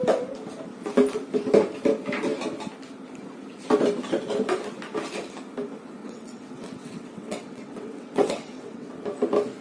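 Plastic toys clattering and knocking together as toddlers handle stacking rings and a plastic toy hammer: scattered light knocks and clicks at irregular moments.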